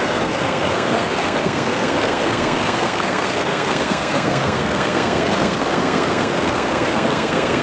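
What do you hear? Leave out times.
Steady, even rush of whitewater rapids heard from aboard a cataraft running the current.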